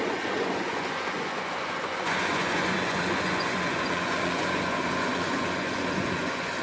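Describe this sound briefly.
Kubota DC-105X tracked combine harvester running while cutting rice: its diesel engine and threshing machinery make a loud, steady mechanical drone.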